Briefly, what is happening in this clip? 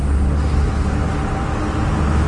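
Low, steady rumble of distant road traffic.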